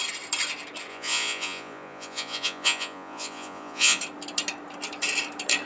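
Irregular metallic clicks and clinks from the pole-mount clamp bolts of a microwave dish antenna being worked by a gloved hand to loosen the mount. The sharpest click comes about four seconds in.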